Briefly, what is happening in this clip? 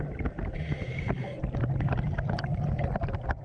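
Scuba diver breathing through a regulator underwater.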